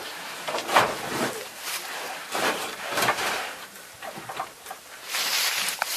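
A rusty old wood stove being handled and shifted in a vehicle's cargo area: scattered knocks and scrapes of metal, the sharpest right at the start, with a longer scraping slide a little past four and a half seconds in.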